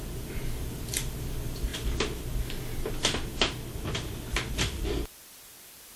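Low steady room noise with a scattering of sharp clicks and taps, about eight in all. It cuts off abruptly about four and a half seconds in, leaving near silence.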